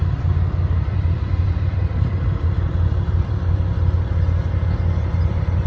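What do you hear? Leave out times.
Oshkosh M1070 heavy tractor's diesel engine running steadily under load as it hauls a trailer up a gravel road, a deep continuous rumble.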